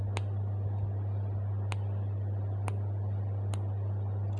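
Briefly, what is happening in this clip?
Nail clippers snipping toenails.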